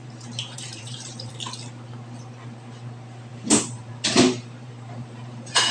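Ceramic plates knocking and rattling as one is pulled from a wire dish rack: two sharp clinks about a second apart, then a longer rattle near the end. A steady low hum runs underneath.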